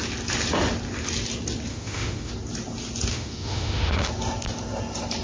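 Soft rustling and a few clicks of plastic foot-peel booties being handled and taped shut at the ankle, with a sharp tick about four and a half seconds in.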